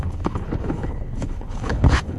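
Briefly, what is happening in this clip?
Clicks and knocks of someone moving about inside a parked car and opening the driver's door.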